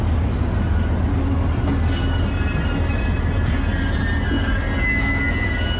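Cabin sound of a JR East GV-E400 series diesel-electric railcar running: a steady low rumble with faint, thin high-pitched squealing from the running gear.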